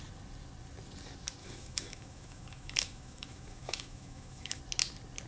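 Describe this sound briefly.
Plastic ice-pop sleeve being squeezed and handled, giving a scatter of small sharp crinkles and clicks at irregular intervals.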